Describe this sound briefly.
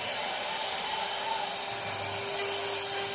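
CNC wood router's spindle running with a steady whine while its bit cuts a pattern into a wooden board.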